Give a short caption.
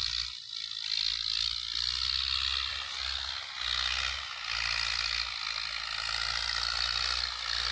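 Massey Ferguson 185 tractor's four-cylinder diesel engine running with a rattling, mechanical clatter, growing steadily louder as the tractor drives closer.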